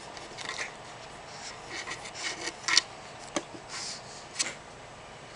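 Pug puppies scrabbling and sniffing at the edge of a wooden tabletop: scattered short scrapes and rustles, with a few sharp clicks about halfway through.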